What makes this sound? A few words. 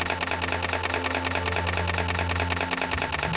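camera shutter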